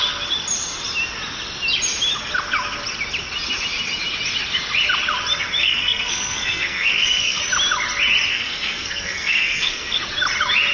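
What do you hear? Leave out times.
Birdsong ambience: many short chirps and calls from several birds, repeating and overlapping over a faint steady outdoor hiss.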